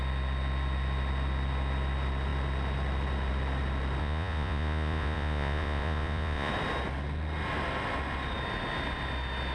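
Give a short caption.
Onboard sound of a 700-size electric RC helicopter in flight, its main rotor spinning at about 1800 rpm: a steady rotor drone with a high whine from the Kontronik Pyro 700 brushless motor and drivetrain.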